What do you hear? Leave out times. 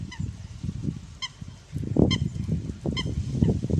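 A water bird calling.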